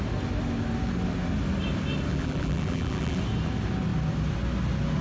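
Street traffic: the engines of road vehicles running and passing in a steady, loud din.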